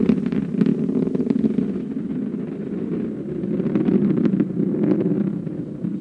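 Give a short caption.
Atlas V rocket's RD-180 main engine and five solid rocket boosters heard from a distance during ascent.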